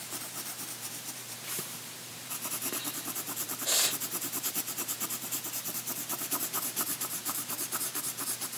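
Graphite pencil shading on drawing paper: quick, even back-and-forth scribbling strokes, faint and scratchy, with one brief louder rub about three and a half seconds in.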